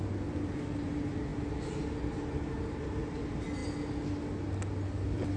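Steady low mechanical hum with one held tone, the indoor drone of a large building's machinery.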